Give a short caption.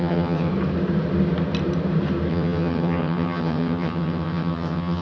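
Steady hum of a fan motor running.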